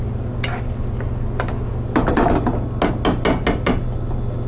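Metal spoon clinking and knocking against a metal sauté pan as shrimp in a thick tomato sauce are stirred. A few scattered clinks are followed, about three seconds in, by a quick run of five sharp knocks.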